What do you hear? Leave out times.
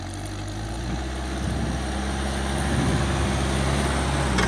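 Claas Celtis 456 RC tractor's diesel engine running steadily under load while pulling a mounted reversible plough.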